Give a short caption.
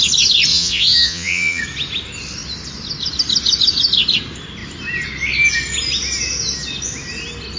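Small songbirds singing.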